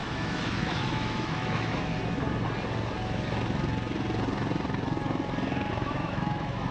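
Two Royal Navy AW159 Wildcat helicopters running at close range, a steady rotor chop under a turbine whine, as one lifts off into a hover.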